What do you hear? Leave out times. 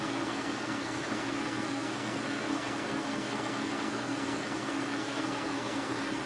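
Brown & Sharpe horizontal milling machine running with a steady hum, its spindle turning a small drill that is being fed into an aluminum knob to drill pin-spanner holes.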